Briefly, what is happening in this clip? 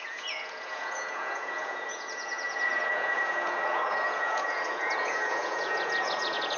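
Woodland birds calling and singing in short chirps and trills over a background hiss.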